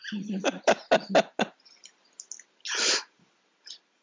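A man laughing in a run of short, evenly spaced bursts for about a second and a half, then one sharp, breathy exhale about three seconds in.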